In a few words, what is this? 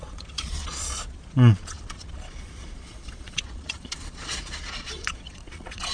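chewing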